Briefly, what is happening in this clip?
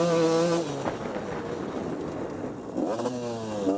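Motocross bike engine ridden hard on a dirt track, its note climbing and dropping over and over as the throttle opens and closes and the gears change, with wind rushing over the helmet camera.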